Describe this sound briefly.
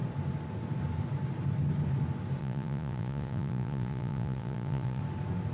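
Passenger train running at speed, heard from inside the driver's cab: a steady low rumble from the wheels and running gear, with a constant high-pitched hum over it.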